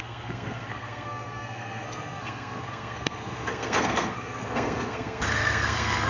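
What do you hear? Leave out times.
Heavy construction machinery working on site: diesel excavator, rock drill rigs and dump trucks running with a steady low hum and a wavering high whine, broken by repeated sharp clanks and knocks. The sound changes abruptly several times.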